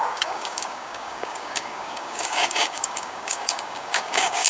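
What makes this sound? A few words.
knife cutting cardboard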